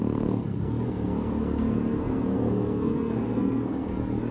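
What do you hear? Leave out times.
City street traffic heard from a moving bicycle: a steady low rumble of motor vehicles and road noise.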